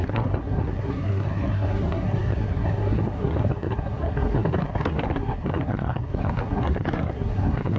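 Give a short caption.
Kymco Xtown 300i maxi scooter's single-cylinder engine running steadily under way, a constant low drone, with wind gusting over the microphone.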